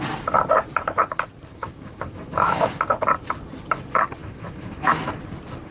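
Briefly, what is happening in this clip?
Crisp fried onions crackling and crunching as they are crushed by hand and ground with a stone roller on a stone grinding slab (shil-nora), in irregular clusters of short scraping crackles.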